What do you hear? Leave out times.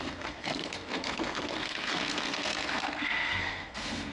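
Plastic trash bags and snack packages rustling and crinkling as they are pulled about, with cardboard cracker boxes knocking and being set down, in an irregular run of crackles and clatters.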